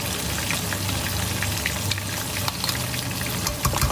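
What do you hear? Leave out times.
Pork, onion and tomato frying in a pot: a steady sizzle with frequent crackles.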